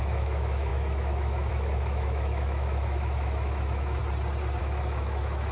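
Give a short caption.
Engine of a feed vehicle running steadily with a deep drone, heard from inside its cab, as it moves down a barn feed alley at feeding time.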